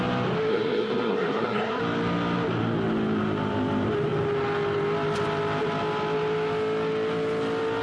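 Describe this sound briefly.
Ford V8 Supercar's 5-litre V8 engine heard from inside the cockpit, running at full throttle near 7,000 rpm down a straight. The note climbs slowly and changes in steps as it shifts from fifth into sixth gear. Wind and road noise come through the cabin.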